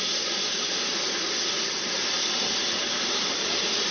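Steady hiss of steam escaping low at the front of a BR Standard Class 5 4-6-0 steam locomotive, by its cylinders.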